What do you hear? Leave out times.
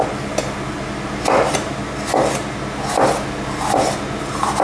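Large kitchen knife slicing and dicing a yellow bell pepper on a bamboo cutting board.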